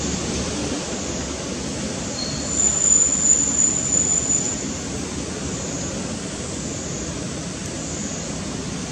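Steady outdoor background noise, with a thin, high-pitched whine about two and a half seconds in that lasts roughly two seconds.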